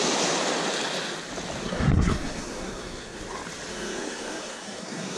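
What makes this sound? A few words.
waves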